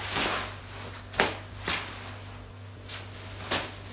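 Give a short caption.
Cloth rustling and a cord swishing as a white tasuki cord is looped around the shoulders and tied to hold back kimono sleeves: a series of short rustles, about six of them.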